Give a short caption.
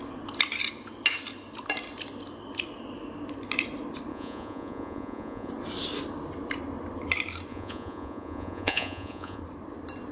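Metal utensils clinking and scraping against cookware in irregular sharp knocks, over a steady background rush.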